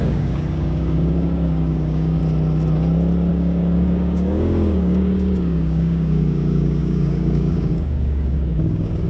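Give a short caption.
Polaris RZR Turbo side-by-side engine running under way on a dirt trail, its pitch rising and falling with the throttle.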